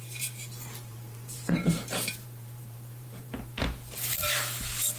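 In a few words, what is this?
spatula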